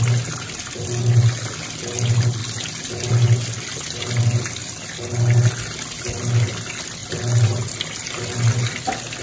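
Electrolux LT12F top-load washing machine in its rinse cycle: a jet of recirculated water pours steadily onto the clothes while the agitator motor hums in a regular rhythm, swelling about once a second as the agitator churns back and forth.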